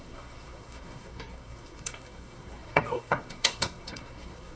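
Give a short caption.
Handling noise from connecting a test lead and working test equipment.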